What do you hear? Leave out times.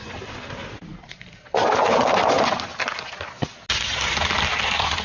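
A car tyre rolling over and crushing things on asphalt, in three short clips with abrupt cuts.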